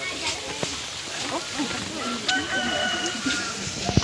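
A rooster crowing once, a drawn-out, level call about two and a half seconds in, over the murmur of many voices.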